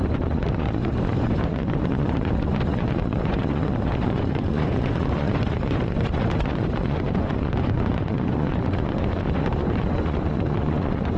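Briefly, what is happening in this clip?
Harley-Davidson V-twin motorcycle engine running steadily while cruising, mixed with wind buffeting the microphone.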